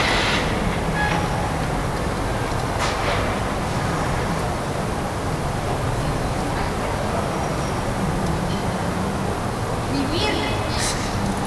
Ascolto il tuo cuore, città. I listen to your heart, city. Several chapters **SCROLL DOWN FOR ALL RECORDINGS** - Afternoon with bell and strange buzz in the time of COVID19 Soundscape
"Afternoon with bell and strange buzz in the time of COVID19" Soundscape
Chapter LIII of Ascolto il tuo cuore, città. I listen to your heart, city.
Wednesday April 22nd 2020. Fixed position on an internal terrace at San Salvario district Turin, forty three days after emergency disposition due to the epidemic of COVID19.
Start at 4:13 p.m. end at 5:09 p.m. duration of recording 55’44”.
Piemonte, Italia